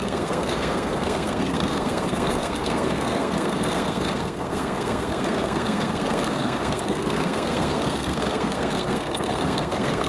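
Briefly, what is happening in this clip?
Four-by-four driving slowly along a rough, stony unsurfaced track, heard from inside the cab.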